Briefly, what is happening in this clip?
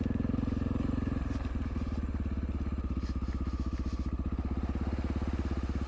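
1997 Honda XR650L's single-cylinder four-stroke engine running under way, its note rising and falling with the throttle.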